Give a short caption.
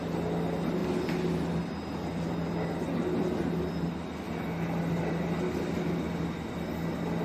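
Gauze packing machine running.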